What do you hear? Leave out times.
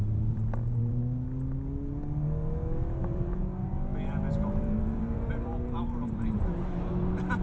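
Cabin sound of a Honda Civic Type R's 2.0-litre four-cylinder K20 engine under hard acceleration.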